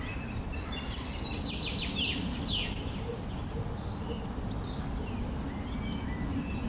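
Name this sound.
birdsong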